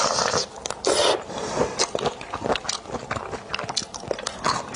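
Close-miked eating of raw shrimp and vegetables in spicy sauce: a wet sucking slurp in the first second and a half, then many sharp, irregular crunching bites and chewing.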